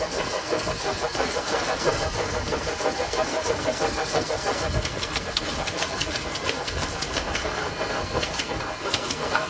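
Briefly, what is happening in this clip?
Steam hissing steadily from a Fowell steam traction engine raised in steam, its smokebox open with no chimney fitted.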